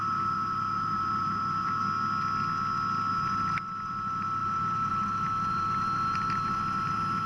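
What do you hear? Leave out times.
Robinson R66 helicopter heard from inside the cabin: the Rolls-Royce RR300 turbine's steady high whine over the low drone of the rotor, as the helicopter lifts off and climbs.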